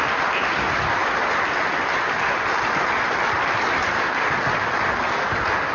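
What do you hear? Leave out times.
A brief near silence.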